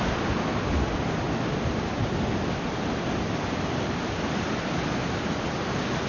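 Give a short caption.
Ocean surf breaking and washing up a sandy beach, a steady rush of white water.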